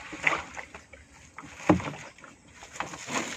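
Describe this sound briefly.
Small boat in shallow water.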